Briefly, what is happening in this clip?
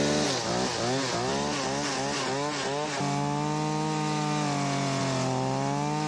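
String trimmer (weed eater) running hard while cutting grass along a concrete driveway edge.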